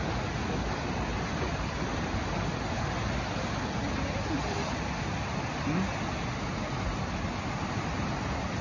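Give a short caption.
Steady rushing of turbulent whitewater at a standing river wave.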